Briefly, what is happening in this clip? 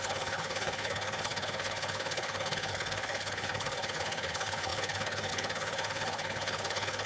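Super 8 film projector running with a steady, fast mechanical clatter and whir as the film passes through the gate.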